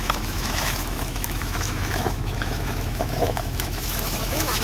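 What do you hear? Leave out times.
Yardlong bean pods being snapped off trellised vines by hand, with leaves rustling and a few sharp clicks, over a steady low hum.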